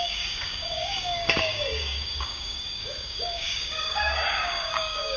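A rooster crowing faintly: a few drawn-out calls that drop in pitch at the end.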